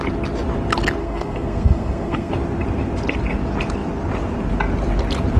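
A person chewing pizza close to the microphone: many small wet clicks and soft crunches, with a bite into a pizza slice near the end.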